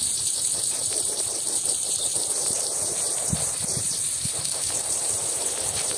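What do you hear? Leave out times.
Water from a garden hose spraying onto a soaked, soapy rug and splashing over a terrazzo floor.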